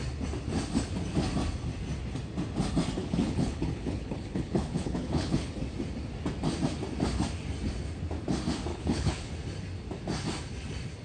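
Koki container wagons of a freight train rolling past, their wheels clattering irregularly over the rail joints. The clatter fades away over the last few seconds as the end of the train goes by.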